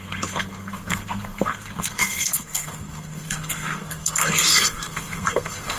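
A fork clicking and scraping on a plate, with chewing, in a run of light, scattered clicks.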